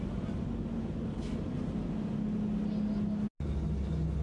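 GMC army truck's engine running steadily while driving, heard from inside the truck. The sound drops out for a split second about three and a half seconds in, where the recording is cut, and then resumes with a slightly lower engine note.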